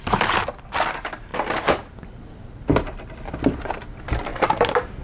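Carded Hot Wheels die-cast cars and their cardboard shipping case being handled: irregular rustling of cardboard and blister packs, with a few light clicks and a dull knock.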